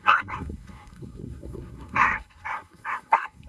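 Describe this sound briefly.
Ranch dog barking at cattle in short, sharp barks.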